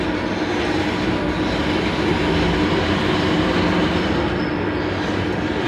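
CNC milling machine running: a steady mechanical hum with a constant mid-pitched tone as the table moves the workpiece under the spindle.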